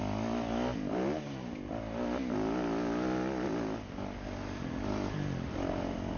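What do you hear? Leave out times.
Yamaha YZ450F dirt bike's single-cylinder four-stroke engine under way, revving up and easing off again and again as it is ridden along a rough trail.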